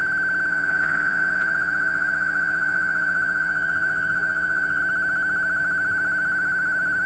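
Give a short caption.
Sample-based harsh noise piece.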